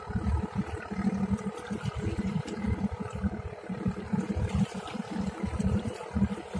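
Steady drone of a passenger fast ferry's engines across the water, mixed with water noise and irregular low buffeting of wind on the microphone.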